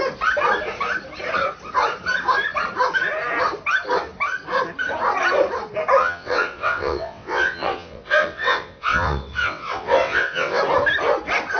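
Several kennelled dogs barking and yipping at once, their barks overlapping without a break.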